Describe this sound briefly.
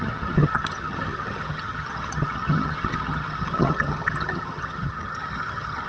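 Underwater sound from a scuba diver's camera: gurgling bursts of exhaled bubbles from the diver's regulator.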